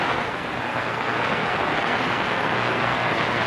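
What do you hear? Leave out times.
Steady hiss and static from an AM radio receiver tuned to a weak, distant station on 1490 kHz.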